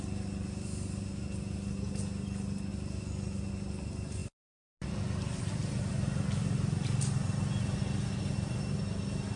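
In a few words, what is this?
motor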